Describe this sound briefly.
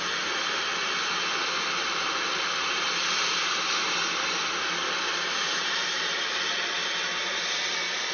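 Gas torch burner on a Campingaz cartridge burning with a steady hiss, its flame playing on the blade of a kitchen knife.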